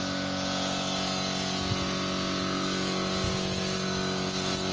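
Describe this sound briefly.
Air compressor motor running steadily, with the hiss of a compressed-air spray gun spraying a sealer coat.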